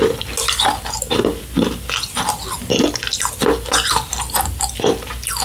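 A child chewing candy close to the microphone, with irregular wet mouth clicks and crunches, a few every second.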